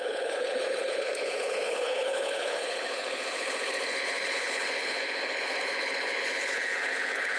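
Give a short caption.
Radio-controlled Liebherr 741 crawler dozer model running, its drive whining.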